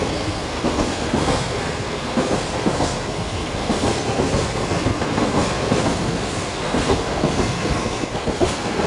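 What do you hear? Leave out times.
A locomotive-hauled intercity passenger train passing through a station without stopping.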